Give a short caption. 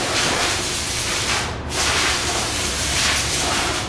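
Spray gun hissing in two long bursts as a coating is sprayed onto a barrel-drum (oke-daiko) shell.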